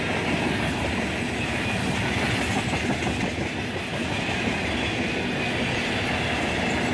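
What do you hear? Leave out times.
Manifest freight train cars rolling past close by: covered hoppers, tank cars and boxcars with their steel wheels running over the rails in a steady, unbroken noise.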